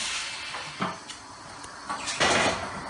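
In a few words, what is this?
tyre changer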